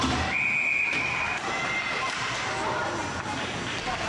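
Spectators in an ice rink shouting, with a thud near the start. About half a second in comes a single steady blast of a referee's whistle, lasting about a second.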